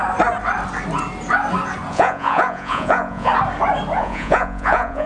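Dogs yipping and whimpering, in short high cries repeated two or three times a second.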